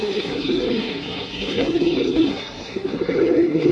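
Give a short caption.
A flock of fantail pigeons cooing, many low, warbling coos overlapping one after another without a break.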